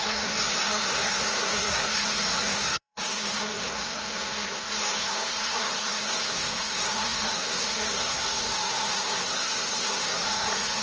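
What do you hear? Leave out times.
CNC router spindle running steadily while its bit carves into wood: a constant motor hum and whine over the hiss of the cut.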